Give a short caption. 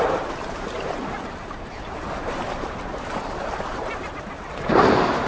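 Killer whales blowing at the surface.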